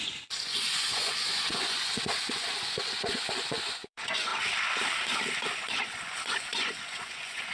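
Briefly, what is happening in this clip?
Raw chicken intestines sizzling in hot mustard oil in a metal wok, stirred with a spatula that scrapes and clicks against the pan.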